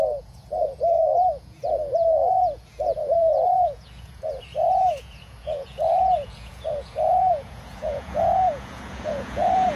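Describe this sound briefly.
Spotted dove cooing over and over.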